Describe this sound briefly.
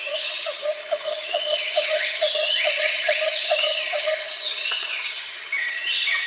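Birds chirping and calling, with insect-like chirping mixed in: rapid repeated chirps, short trills and quick whistling glides, layered and continuous.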